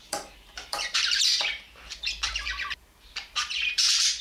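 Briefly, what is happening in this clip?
Birds chirping and squawking in dense bursts, with scattered sharp clicks mixed in.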